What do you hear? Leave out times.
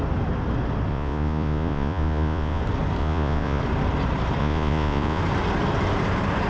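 Semi truck's diesel engine idling steadily.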